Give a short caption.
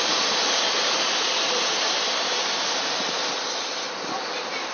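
Buses pulling through a bus station: engines running with a steady, noisy traffic rumble.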